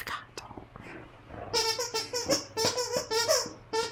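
Plush squeaky toy squeezed repeatedly in a dog's mouth: a short breathy burst at the start, then from about halfway in a quick run of squeaks, several a second.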